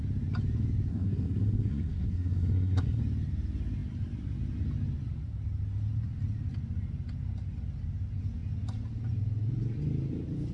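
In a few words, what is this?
car engine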